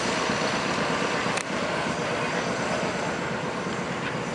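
Farm tractor engines running steadily, close by, with one sharp click about one and a half seconds in.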